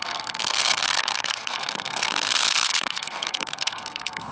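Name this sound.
fireworks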